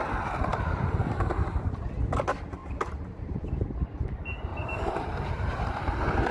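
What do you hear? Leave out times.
Skateboard wheels rolling over rough concrete, the rumble swelling and fading as the rider pushes and carves, with a few sharp clacks from the board at intervals.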